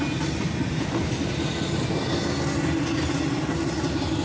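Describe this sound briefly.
Cars of a long intermodal freight train, double-stack container well cars and trailer flatcars, rolling past close by: a steady, loud noise of steel wheels running on the rails.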